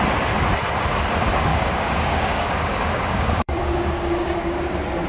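Steady rushing road-traffic noise from vehicles. It drops out for an instant about two-thirds of the way through, and after that a steady low hum runs along with it.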